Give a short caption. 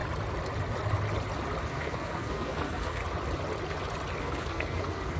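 Shallow stream running over rocks: a steady burble and trickle of flowing water.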